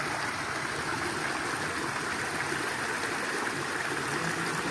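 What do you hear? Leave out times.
A small creek's water flowing, a steady, even rush of running water.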